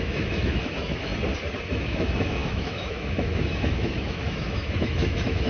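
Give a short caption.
Freight wagons rolling past at close range: a steady, loud rumble of steel wheels on the rails with clacking over the rail joints.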